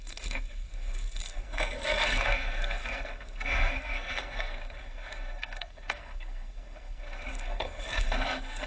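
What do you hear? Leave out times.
Fishing reel cranked in spurts while bringing in a hooked fish, its gears whirring with short pauses between turns.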